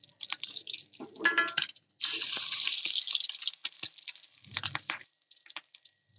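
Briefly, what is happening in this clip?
An egg deep-frying in hot oil in a wok, the oil crackling and spitting in quick pops.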